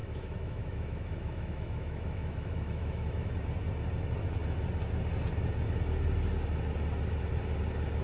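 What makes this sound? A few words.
truck engine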